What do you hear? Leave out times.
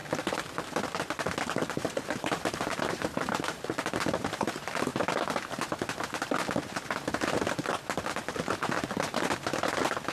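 Rain pattering on a tent's fabric, heard from inside the tent: a dense patter of drop hits.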